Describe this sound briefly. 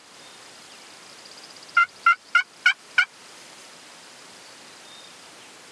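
Turkey calling.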